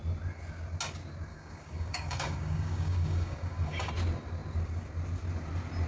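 Small glass serving bowls set down on a steel thali plate: a few short light clinks, two of them close together about two seconds in and a cluster about three and a half seconds in, over a steady low hum.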